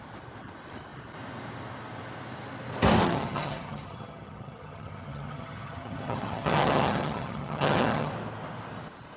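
McNeilus front-loading garbage truck lifting and tipping a steel dumpster over its cab into the hopper, its engine running at raised revs for the hydraulics. Three loud metal bangs, about two and a half, six and a half and seven and a half seconds in, come as the upturned dumpster is jarred and its lids slam.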